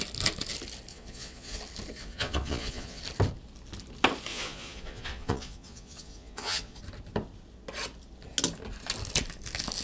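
Plastic shrink wrap being torn and crinkled off a sealed trading card box, a faint irregular crackling with a few sharper clicks.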